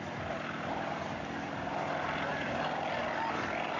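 Aerobatic propeller plane's engine running during a display manoeuvre, growing louder in the second half as it comes nearer.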